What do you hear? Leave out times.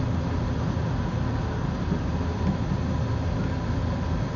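Steady low rumble of outdoor city ambience, with a faint steady hum above it.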